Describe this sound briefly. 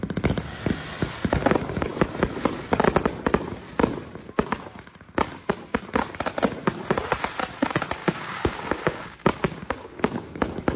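Fireworks display: a rapid, nearly continuous string of bangs and crackles from aerial shells.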